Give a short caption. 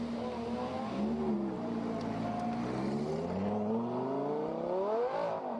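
Sports car engine revving hard, its pitch climbing and dropping again several times, as under repeated hard acceleration.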